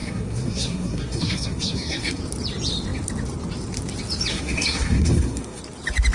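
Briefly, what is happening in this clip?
Small backyard birds at a feeder chirping with many short high calls, and wings flapping as they come and go.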